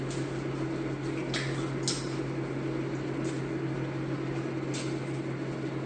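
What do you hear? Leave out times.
A person chewing and picking apart crispy fried chicken, with short crackles from the crunchy coating scattered through, over a steady low hum.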